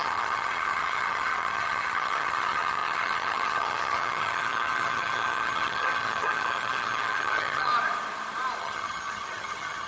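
City street traffic with a car engine passing, its low hum rising in the middle and fading, and faint voices of people talking near the end.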